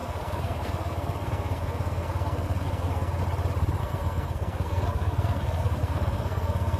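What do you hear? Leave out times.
Motorcycle engine running steadily while the bike is ridden along a rough track.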